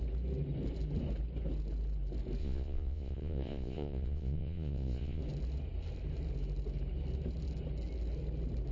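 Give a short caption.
Jeep engine running at low revs as the Jeep crawls over rocks in low range, a steady low rumble heard through the body.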